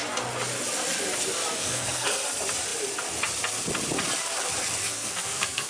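Raw beef burger patties sizzling steadily on a hot flat-top griddle, with a few light clicks and scrapes of the metal scraper against the plate as the patties are scored.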